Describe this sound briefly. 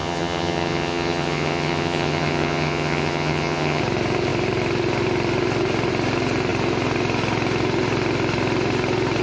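Small 6.5 hp single-cylinder petrol engine running steadily at constant speed, driving a Carlton rice milling machine.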